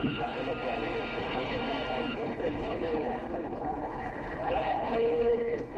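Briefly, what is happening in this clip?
CB radio receiver carrying garbled, overlapping voices of distant skip stations over steady hiss.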